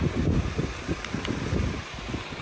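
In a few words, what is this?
wind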